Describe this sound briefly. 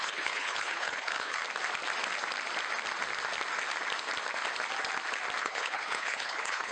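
Audience applauding: dense clapping that starts suddenly, holds steady.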